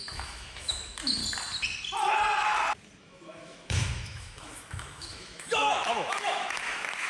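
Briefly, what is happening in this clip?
Table tennis rally: a celluloid-type plastic ball clicking off bats and the table in quick succession, echoing in a large hall.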